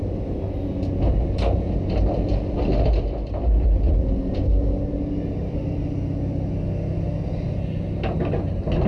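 Cat 320DL excavator's diesel engine running steadily, with a run of clunks and rattles from the bucket and falling dirt and rock between about a half and four and a half seconds in, and again near the end.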